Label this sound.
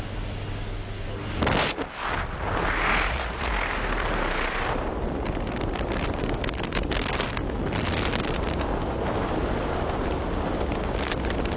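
wind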